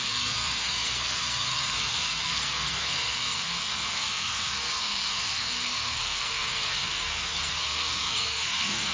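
E88 toy quadcopter hovering, its four small propellers and motors giving a steady, high-pitched whirring hiss with a faint whine in it.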